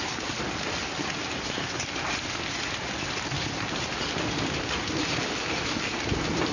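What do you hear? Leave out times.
Heavy rain falling steadily, with close drops spattering near the microphone.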